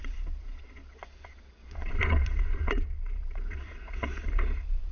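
300cc two-stroke enduro bike being ridden on a trail, heard through a bike-mounted action camera as a deep rumble with gusty wind buffeting on the microphone. Sharp knocks from the bike over bumps, the loudest about two and three seconds in.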